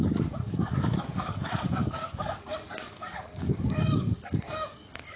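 Domestic fowl clucking and calling in short, broken calls. Louder low rumbling bursts come at the start and again about three and a half seconds in.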